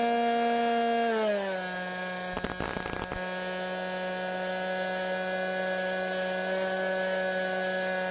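Multiplex Easy Star's electric pusher motor and propeller whining, heard from the plane's onboard microphone. The pitch steps down about one and a half seconds in as the throttle is pulled back, then holds steady. About two and a half seconds in there is a brief crackle of noise lasting under a second.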